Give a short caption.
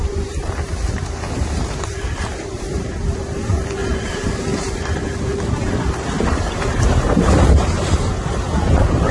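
Wind rushing over the microphone of a camera carried by a skier moving downhill, with skis sliding on packed snow underneath.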